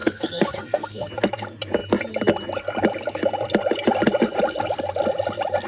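Magic Mixies toy cauldron bubbling while the wand stirs in its bowl: a fast, dense run of bubbling pops over a steady low hum.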